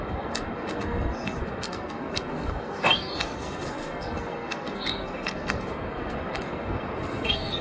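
Crows pecking seeds off a deck railing close by: a scattered run of sharp beak taps on the wood, with a few short high chirps now and then over steady background noise.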